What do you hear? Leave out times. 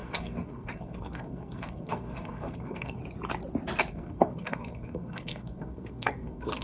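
A person chewing mouthfuls of french fries and bacon cheeseburger, with many irregular wet clicks and smacks of the mouth and an occasional crunch.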